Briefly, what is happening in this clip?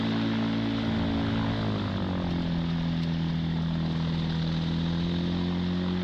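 A light aircraft's propeller engine heard from on board while it taxis on grass. The engine note dips and rises several times as the throttle is worked.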